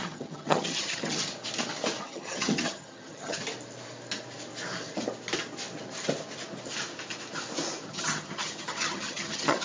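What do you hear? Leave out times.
A West Highland white terrier playing with a toy ball on carpet and tile: irregular clicks, taps and scuffs come in busy flurries as she chases and noses it.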